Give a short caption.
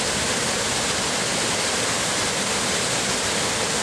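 A wide waterfall pouring steadily over a ledge into a rocky gorge, with the river rushing below it: an even, unbroken rush of water.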